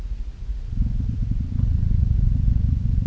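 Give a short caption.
African cheetah purring steadily in fast low pulses as she is stroked.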